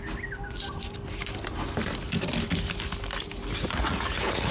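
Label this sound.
packaging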